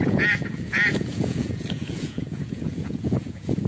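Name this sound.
waterfowl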